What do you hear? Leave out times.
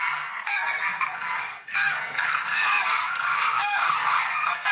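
A flock of demoiselle cranes calling together: many overlapping calls in a continuous chorus.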